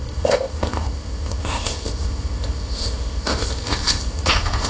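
Plastic rolling pin and Play-Doh tubs handled on a tabletop: scattered light knocks and clicks, the sharpest right at the start as the rolling pin is set down, another about three and a half seconds in.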